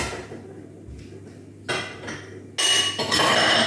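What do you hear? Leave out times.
Dishes and pots clattering and clinking as they are handled at a kitchen cabinet.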